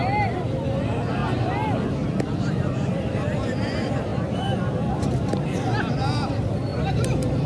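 Crowd of spectators around a kabaddi court: many overlapping voices calling out and chattering over a steady low rumble.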